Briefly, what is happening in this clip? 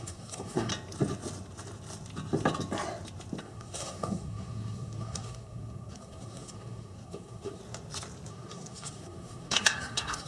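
Scattered light metallic clinks and taps as the hub bearing assembly's bolts are handled and started by hand through the steering knuckle, over a low steady hum.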